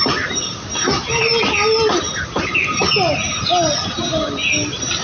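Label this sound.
chirping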